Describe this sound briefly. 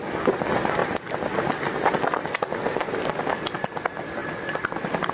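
Chewing of an ice cream bar with a hard dark coating: a dense run of small crackles and wet mouth clicks as the shell breaks up and is chewed.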